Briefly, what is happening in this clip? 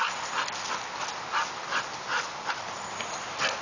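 A bulldog leaping up at a toy hung from a branch and landing again and again.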